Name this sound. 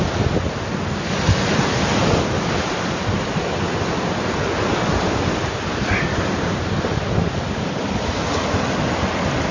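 ocean waves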